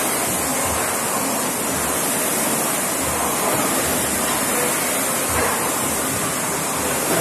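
Several air-resistance rowing machines running, their flywheel fans making a steady whooshing rush.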